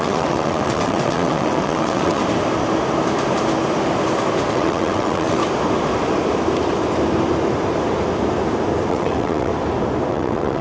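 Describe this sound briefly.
Trains passing on the railway below, heard from high above.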